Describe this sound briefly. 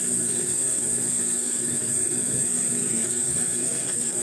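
Industrial single-needle sewing machine running steadily, a high motor whine with stitching chatter as fabric is fed under the needle.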